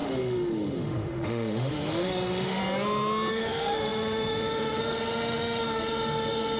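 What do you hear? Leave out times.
Yamaha Wolverine side-by-side's engine heard from the cab while riding, with road noise.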